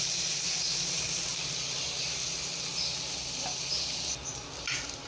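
Butter-coated bread slices sizzling on a hot griddle pan. The sizzle is steady and eases a little after about four seconds, with one sharp tap near the end.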